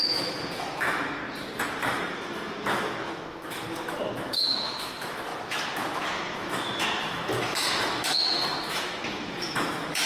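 Table tennis balls clicking off bats and pinging on the table. There are sharp hits about once a second through the first three seconds of a rally, then a few scattered louder, ringing bounces.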